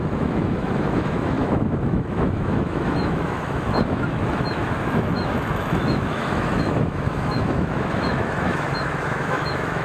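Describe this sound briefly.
Wind buffeting the microphone over the steady running of motorbike and scooter traffic, engines and tyres, heard from a moving motorbike.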